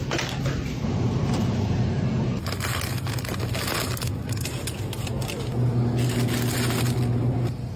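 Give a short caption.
Supermarket background noise: a steady low hum and rumble, with a few sharp knocks and rustles of packaged groceries being handled.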